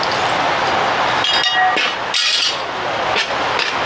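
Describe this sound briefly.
Broken glass clinking and cracking as a firefighter's long-handled tool knocks and pries shards and splintered wood out of a crash-damaged storefront window.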